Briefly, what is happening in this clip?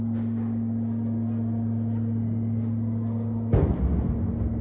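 Six church bells ringing a festive peal (mota) marking the close of the feast.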